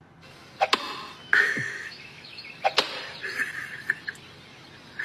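A dog barking in short, high-pitched yaps, several times, with a few sharp clicks between them.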